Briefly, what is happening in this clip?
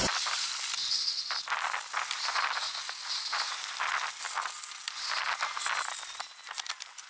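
Water from a garden hose backflushing through a diesel particulate filter and running out into a plastic tub.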